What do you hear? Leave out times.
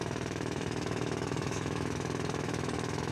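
Pneumatic rock drill on a wheeled blast-hole drilling rig hammering into rock, a fast, steady rattle of blows.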